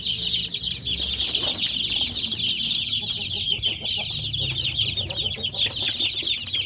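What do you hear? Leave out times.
A flock of about forty young kampung chickens, five weeks old, peeping continuously, with many high-pitched cheeps overlapping into a steady chorus.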